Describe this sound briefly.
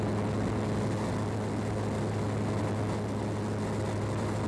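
Small fixed-wing drone's propeller motor, heard from a camera on the aircraft, running at a steady hum over the rush of air in flight.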